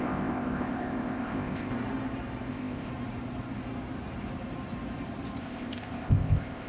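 Steady mechanical room hum in a workshop, with a short low bump about six seconds in.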